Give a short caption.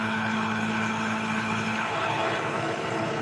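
Tormach PCNC 1100 CNC mill face milling 6061 aluminum dry: a steady whine of the spindle and the face mill cutting, made of several steady tones.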